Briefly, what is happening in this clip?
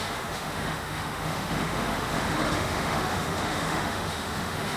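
Tram running along the track, heard from aboard.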